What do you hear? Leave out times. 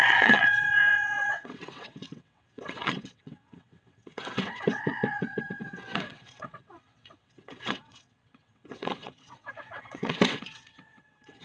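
Chickens clucking in a pen.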